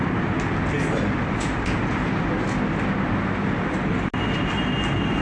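Steady room noise with a hiss, and faint voices in the background; the sound drops out for an instant near the end, and a thin high tone follows.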